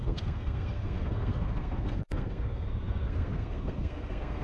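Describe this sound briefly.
Wind buffeting the microphone over a steady low rumble aboard a small fishing boat at sea.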